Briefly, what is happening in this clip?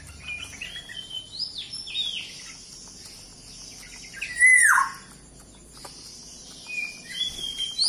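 Bird calling in an aviary.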